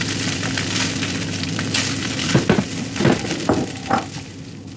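Cooked rice sizzling faintly in hot oil in a non-stick pan as it is stirred with a silicone spatula, with about six short scrapes and knocks of the spatula in the middle; the sizzle dies away near the end.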